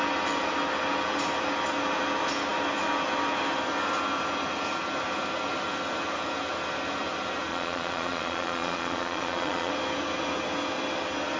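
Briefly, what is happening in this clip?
Steady whirring hum of running machinery.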